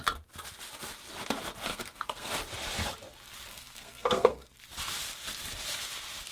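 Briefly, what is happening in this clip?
Plastic packaging wrap crinkling and rustling as a ceramic shaving mug is unwrapped by hand, in uneven handfuls with short pauses.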